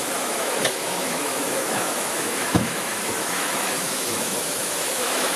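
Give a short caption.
Steady hissing shop noise with a few short knocks of tools on the hood hinge.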